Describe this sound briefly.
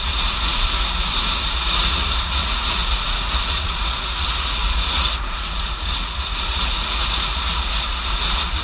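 Riding noise of a Stromer ST2-S electric bicycle at speed: wind buffeting the microphone as a steady low rumble, with a continuous high-pitched whine over it.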